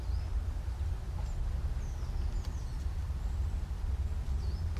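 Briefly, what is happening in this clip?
Steady low rumble of wind buffeting the microphone, with a few faint, brief high bird chirps over it.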